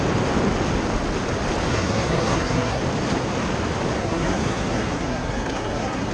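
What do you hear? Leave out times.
Steady rush of fast-flowing whitewater on the Zanskar River around an inflatable raft.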